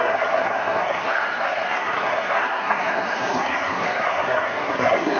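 Dog barking and yipping repeatedly, with voices in the background.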